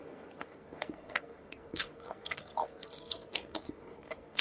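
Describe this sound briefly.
Close-miked eating sounds of a man eating rice, curry and fried fish by hand: wet chewing with many short sharp mouth clicks and smacks, and a few longer, louder bursts.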